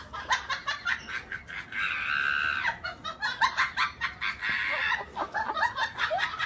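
High-pitched human laughter in quick cackling bursts, broken by a few drawn-out squeals.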